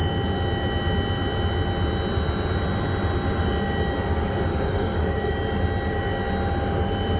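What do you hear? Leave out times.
Aircraft in flight heard from inside the cabin: a loud, steady engine drone with a deep rumble and several steady high-pitched whining tones over it.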